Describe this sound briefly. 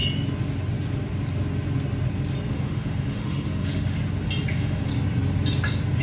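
A cleaver chopping meat on a wooden cutting board, a few sharp knocks.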